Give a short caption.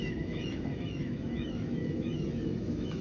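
Small birds chirping.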